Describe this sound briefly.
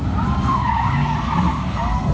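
Stunt cars revving their engines and skidding.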